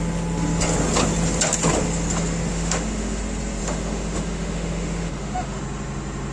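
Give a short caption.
Diesel engines of heavy earthmoving machines (excavators and a wheel loader) running steadily.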